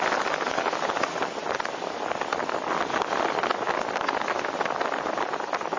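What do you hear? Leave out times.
Wind rushing over a roof-mounted action camera's microphone while driving, with tyre and road noise under it. It is a steady hiss that turns louder and rougher.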